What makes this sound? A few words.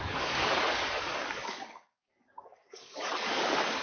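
ocean waves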